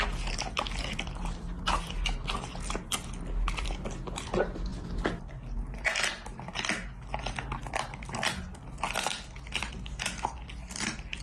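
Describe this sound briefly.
Dog eating raw beef and beef trachea from a plate: repeated wet chomping and crunching bites.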